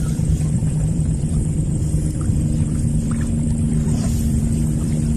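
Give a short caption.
A steady low hum from a motor.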